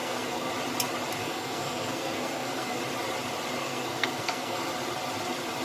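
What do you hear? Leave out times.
Steady hiss with a faint hum from a wok of chicken wings, potatoes and carrots simmering in thick sauce on the stove, with a couple of faint pops from the bubbling sauce.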